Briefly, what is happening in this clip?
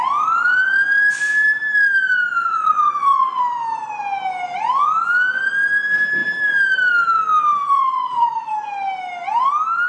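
Fire engine siren wailing.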